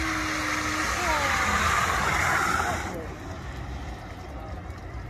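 A car launching hard from the start line with its tyres spinning on asphalt: a sudden loud rush of tyre noise for nearly four seconds, then dying away, with shouts from the crowd over it.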